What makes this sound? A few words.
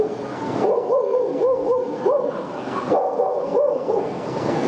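dog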